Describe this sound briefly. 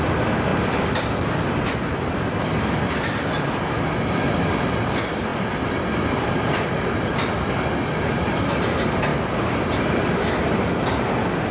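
Empty covered hopper cars of a sand train rolling past: a steady rumble and clatter of steel wheels on rail, with clickety-clack at the rail joints and frequent sharp metallic clicks.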